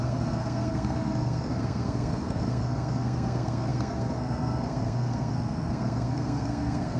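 Steady drone of running refrigeration machinery, compressors and their motors, with a strong low hum that holds without a break.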